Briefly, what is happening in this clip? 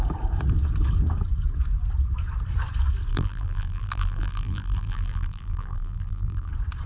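Water lapping and gurgling against a seawall and oyster-covered piles, with scattered sharp clicks over a steady low rumble.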